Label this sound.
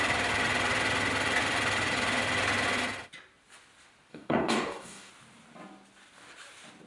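drill press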